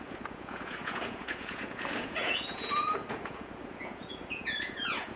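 A dog tugging, shaking and pawing at a fabric bag: rustling and flapping cloth with scattered clicks, a few short high squeaks about four and a half seconds in, and the sharpest, loudest knocks near the end.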